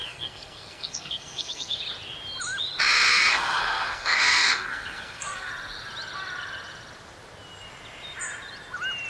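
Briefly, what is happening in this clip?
Woodland ambience of birds chirping and calling, in short repeated phrases throughout.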